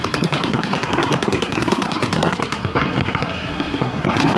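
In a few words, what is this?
paintball marker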